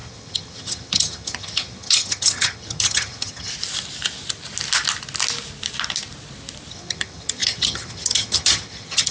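Square of origami paper being folded by hand, its edges brought to the centre and the creases pressed flat. It makes irregular crisp crackles and rustles, with a low thump near the end.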